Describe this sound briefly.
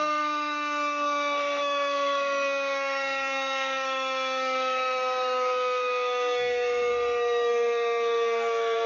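Federal Signal C5 electromechanical siren winding down.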